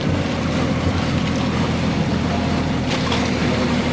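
Engine of a motorized bangka outrigger boat running at a steady cruise, with the wash of water and wind going past.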